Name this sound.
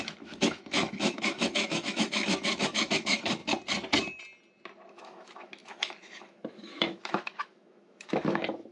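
scraping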